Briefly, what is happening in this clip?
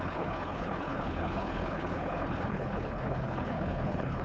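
Mobile boat hoist (travel lift) engine running steadily as the gantry drives across the yard.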